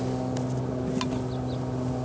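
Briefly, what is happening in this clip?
A steady low machine hum of several even tones.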